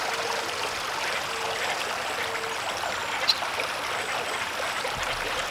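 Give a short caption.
Outdoor pond ambience.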